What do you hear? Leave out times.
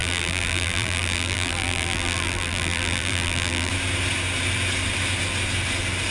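Motorboat running steadily at towing speed: a constant low engine hum under the even rush of water churned up in its wake.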